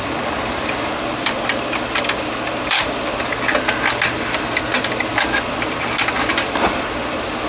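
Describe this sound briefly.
Irregular sharp metal clicks and taps from pliers knocking against the 48RE transmission's valve body and linkage while reaching for a rod.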